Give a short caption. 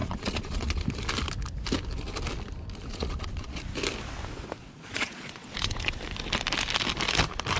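Plastic crinkling and scattered clicks from hands handling a small chatterbait lure and rummaging among soft-plastic bait packets in a boat's storage compartment.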